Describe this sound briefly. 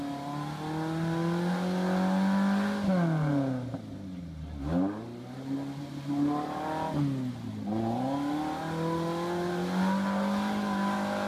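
Small off-road 4x4's engine revved hard again and again as it works through deep mud, its wheels spinning and flinging mud.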